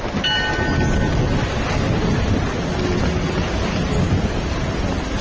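Storm ambience: continuous low rumbling thunder with rain. A short ringing tone sounds about half a second in.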